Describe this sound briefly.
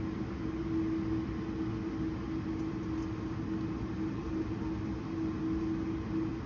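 Steady cabin noise inside an Airbus A220-100 with its engines running.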